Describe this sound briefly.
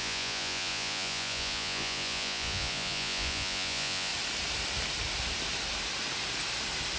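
Steady rushing hiss of a waterfall, water spilling down a tall rock cliff.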